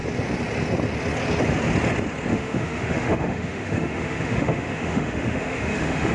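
Light goods truck driving along the highway: steady engine and road rumble.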